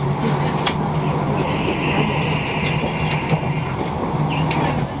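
Passenger train running along the track, heard from inside the carriage: a steady rumble of wheels on rail, with a sharp click about a second in and a high whine for a second or so around the middle.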